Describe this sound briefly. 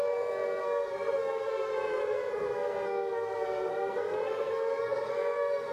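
Civil-defence-style siren wailing as an emergency warning alarm, two close tones sounding together.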